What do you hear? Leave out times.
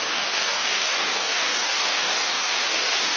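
Steady, even hissing rush of a cascading waterfall tumbling over rocks, with no change in level.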